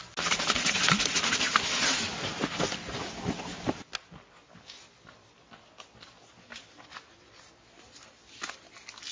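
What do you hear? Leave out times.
Footsteps and crunching on damp earth and wet clay, scattered small crunches and clicks.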